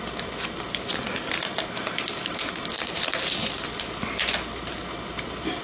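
Plastic protective film on a new smartphone crinkling and ticking as the phone is handled and turned over: a run of light, sharp crackles that thin out after about four and a half seconds.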